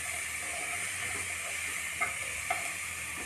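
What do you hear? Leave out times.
Onions and peas sizzling in oil in a pan while a wooden spatula stirs them, with a few light knocks of the spatula on the pan.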